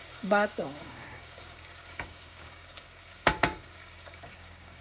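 Sliced squash and long beans sizzling in hot oil and shrimp paste as they are stirred in a pot with a wooden spatula. A few light knocks of the spatula against the pot, with two sharp knocks close together about three seconds in.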